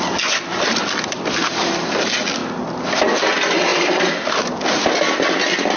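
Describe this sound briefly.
Plastic cling film and tape being pulled and wrapped around a horse's hoof over a freshly applied repair.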